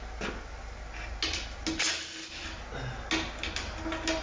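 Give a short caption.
Hand tools working on a heavy-truck automatic transmission during teardown: many scattered sharp metal clicks and taps.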